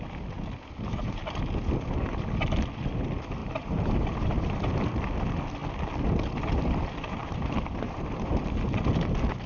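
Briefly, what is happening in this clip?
Mountain bike riding fast over a rocky trail: a constant, irregular clatter of tyres on loose stones and the bike jolting and rattling over the bumps.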